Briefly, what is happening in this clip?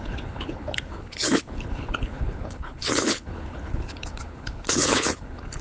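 Slurping and chewing thick cream carbonara noodles.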